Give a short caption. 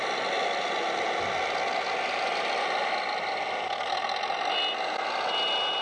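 Simulated diesel engine sound from a radio-controlled Volvo L250 G wheel loader's sound module, running steadily under load, mixed with the whir of its hydraulic pump as the arm lifts and tips the bucket.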